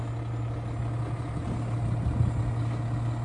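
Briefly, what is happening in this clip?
Mack LR garbage truck's engine running as the truck pulls up and stops.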